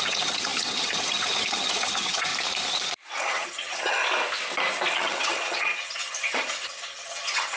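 Breaded cutlets shallow-frying in hot oil in a pan: a dense, steady sizzle with fine crackles that cuts off abruptly about three seconds in. Quieter noise with scattered clicks and light knocks follows.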